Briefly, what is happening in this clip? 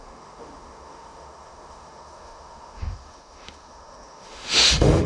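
Insects droning in one steady high note.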